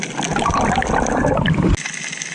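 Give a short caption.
Underwater ambience: a constant crackle of small clicks over a steady hiss.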